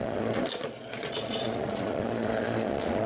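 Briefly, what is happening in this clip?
Quarters being fed into the coin mechanism of a Freshpop popcorn vending machine: several sharp metal clicks and clinks.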